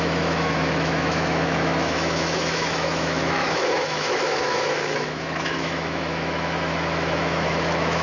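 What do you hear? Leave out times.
TYM T474 tractor's diesel engine running steadily under load, with the Hardee Brush Tiger's hydraulic rotary cutter head spinning and chopping through grass and brush. The engine drone shifts abruptly in pitch several times.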